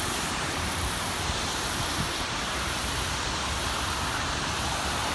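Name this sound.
insect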